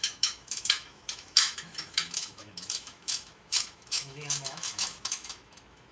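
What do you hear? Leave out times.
Hand socket ratchet clicking in short irregular runs as bolts are worked loose on a small gasoline generator engine, with a few metal-on-metal tool clinks.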